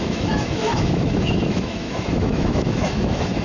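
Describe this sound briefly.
Electric local train running at speed, heard from aboard at an open door: a steady rumble with wheels clicking irregularly over rail joints.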